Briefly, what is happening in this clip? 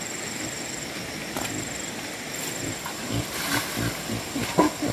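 Firewood and bamboo sticks being handled and fed into an open wood fire.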